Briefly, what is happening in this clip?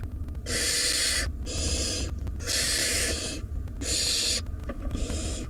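Barn owl nestlings' food-begging calls.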